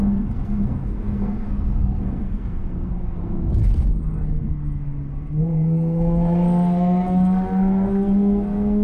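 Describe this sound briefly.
Car engine running.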